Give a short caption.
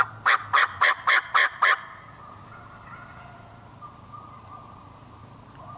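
Turkey yelping.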